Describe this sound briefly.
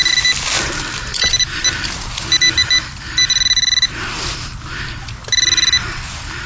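Handheld metal-detecting pinpointer beeping in short, high chirps.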